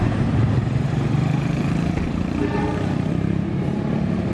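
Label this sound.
train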